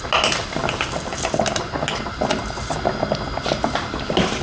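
Tomato sauce simmering in a saucepan, with faint irregular pops and ticks, as crushed red pepper flakes are shaken in from a small jar; a sharper click comes about a third of a second in.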